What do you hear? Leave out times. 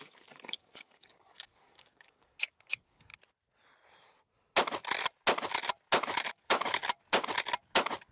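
Twelve-gauge shells being handled and pushed one by one into the tube magazine of a Rock Island All Gen 12 pump shotgun: several rapid bursts of metallic clicks and clacks with short pauses between them.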